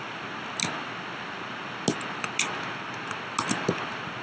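Computer mouse and keyboard clicks: about six short, sharp clicks at irregular spacing over a faint steady hiss.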